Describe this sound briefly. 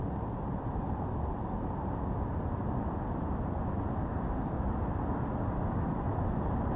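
Steady low outdoor background noise with no distinct event, its energy mostly in the low range.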